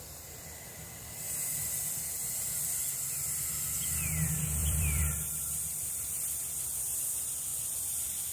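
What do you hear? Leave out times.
Garden hose spray wand showering water onto the soil of a freshly planted raised bed.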